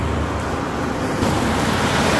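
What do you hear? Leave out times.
A Mercedes-Benz C 300 Cabriolet with its turbocharged four-cylinder engine drives past in a parking lot, engine humming under tyre and rushing noise.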